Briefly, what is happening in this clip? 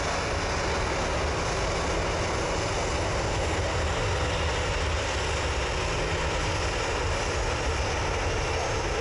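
Boeing 737-800's CFM56-7 turbofan engines at taxi power: a steady, loud jet whine and rumble.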